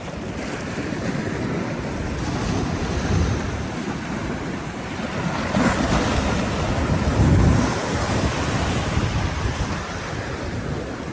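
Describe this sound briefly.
Sea waves washing over and breaking against a water-worn rock shelf, rising and falling in surges.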